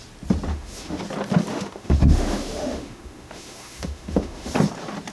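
Cardboard board-game box turned over in the hands: scattered light knocks and rubbing of card, with a firmer thump about two seconds in and another near the end.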